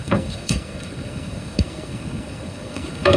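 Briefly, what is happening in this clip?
Lego Technic plastic pieces clicking as they are handled: a few separate clicks.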